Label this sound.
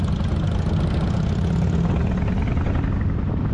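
vehicle engine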